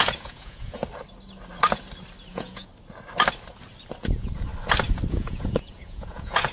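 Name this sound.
softball bat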